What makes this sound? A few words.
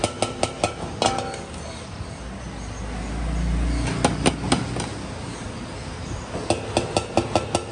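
metal utensil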